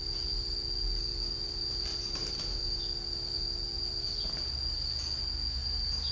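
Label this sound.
dove wings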